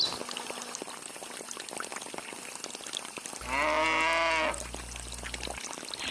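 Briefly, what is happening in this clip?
Water trickling steadily.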